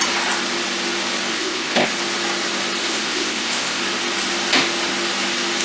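Chopped vegetables sizzling in a frying pan on a gas burner while being stirred, with a steady hiss and a faint hum underneath. The utensil knocks against the pan three times, the sharpest about four and a half seconds in.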